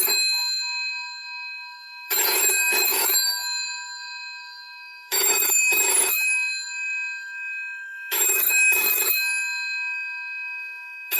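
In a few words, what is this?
telephone bell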